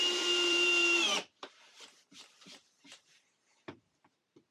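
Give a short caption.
Power drill driving screws into wood in four runs. Each run spins up to a steady whine and stops abruptly, and faint clicks and knocks of handling come between them.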